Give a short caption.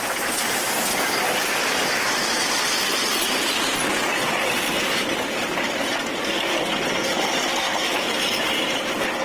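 Narrow-gauge steam train passing close by.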